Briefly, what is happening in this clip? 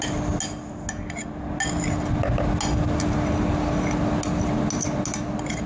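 Metal spoon clinking and scraping against a glass bowl while scooping out thick mayonnaise-and-cream dressing, in scattered sharp taps. A steady low hum runs underneath.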